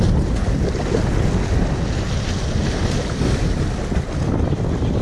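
Wind buffeting the camera microphone, with waves washing and splashing against jetty rocks underneath.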